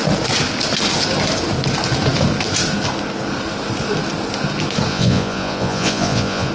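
Young puppies moving about: irregular light clicks and scuffs, with a few soft whimpers.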